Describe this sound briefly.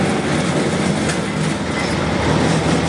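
Kubota DC70 rice combine harvester running under load while cutting, a steady engine drone mixed with the clatter of its cutting and threshing machinery. It is running really hard.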